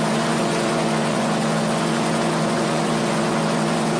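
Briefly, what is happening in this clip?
RAF 2000 gyroplane's pusher engine and propeller running steadily in flight, heard from the cockpit.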